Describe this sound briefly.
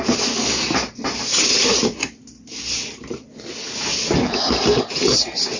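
Someone rummaging through craft supplies: irregular rustling and crinkling of plastic packets, with a few light knocks.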